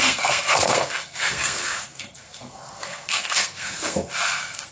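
A clear plastic takeout container handled over a ceramic bowl and table, with a sharp clatter about a second in, followed by a few lighter knocks and rustles.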